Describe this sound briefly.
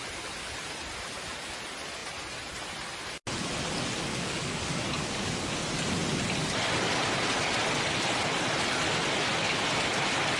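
Torrential rain driven by strong wind: a dense, steady hiss.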